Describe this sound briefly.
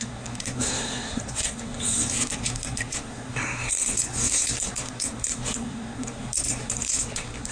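Small plastic model airliner and its parts being handled: irregular clicks, taps and rustles, over a steady low hum.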